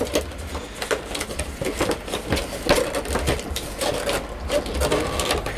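Packaging being unwrapped by hand, crinkling and rustling with irregular crackles and clicks.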